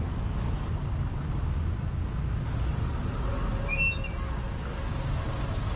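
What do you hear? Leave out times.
City street traffic: motor vehicle engines, including motorcycle tricycles, running and passing close by as a steady low rumble.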